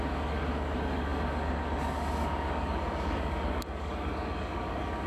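Hitachi Class 800-series Intercity Express Train running slowly into the station platform, a steady low drone with a faint steady tone above it. One brief sharp click a little under four seconds in.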